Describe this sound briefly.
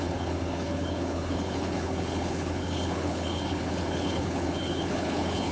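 Compact street-sweeping machine running with its reversing alarm sounding: short high beeps repeating at a steady pace over a steady low engine hum.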